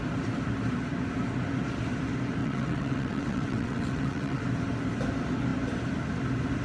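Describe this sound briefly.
Steady fan-like hum with a low drone, as from a kitchen range hood's exhaust fan running over a gas burner.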